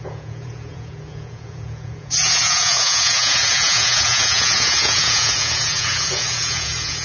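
Milk poured into a hot kadhai of ghee-roasted vermicelli, hissing and sizzling loudly as it hits the hot fat. The hiss starts suddenly about two and a half seconds in and slowly fades.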